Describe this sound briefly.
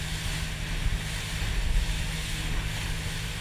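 Motorboat running at speed on open water: a steady low engine drone under wind buffeting the microphone and the rush of water along the hull.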